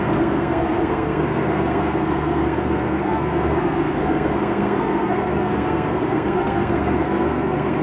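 Sunhow IH-700 induction cooktop running at its highest power setting with a pot of water on it: a steady whir from its cooling fan and an electrical hum. A few faint clicks come as the power button is pressed.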